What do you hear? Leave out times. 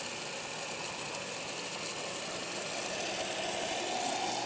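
Vintage Sears Kenmore belt-drive washing machine filling, a steady hiss of water running into the tub.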